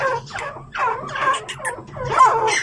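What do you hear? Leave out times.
Partridges (teetar) calling in fast, harsh, squawking chatter.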